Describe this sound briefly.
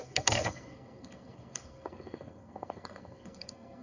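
Two small plastic spinning tops (mini Beyblades) spinning on a wooden board, clicking as they knock and rattle against each other.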